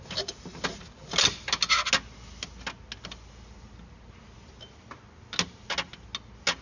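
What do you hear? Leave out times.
Irregular small metallic clicks, taps and brief scrapes from hands working inside a photocopier's sheet-metal frame at the toner sensors.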